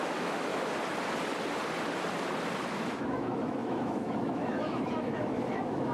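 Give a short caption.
Steady wind and sea noise aboard the motor ship Oldenburg under way, with water rushing in the wake and wind on the microphone.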